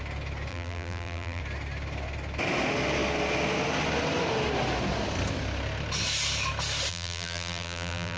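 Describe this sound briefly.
Small dump truck's diesel engine running steadily while it tips sand from its raised bed.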